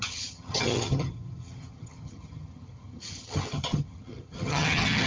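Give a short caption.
Rewound washing-machine motor used as a generator, turned by hand through a towel against the pull of a light-bulb load. There are four uneven spinning strokes of cloth rubbing and the rotor turning.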